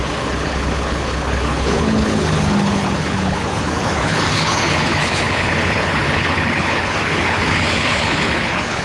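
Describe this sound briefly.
Steady low rumble of road traffic.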